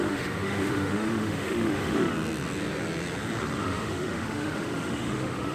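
Several dirt bike engines revving hard, their pitches rising and falling and overlapping as the riders work the throttles.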